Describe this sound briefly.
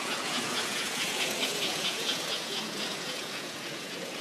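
S-gauge American Flyer model steam locomotive hauling a long freight train along the track.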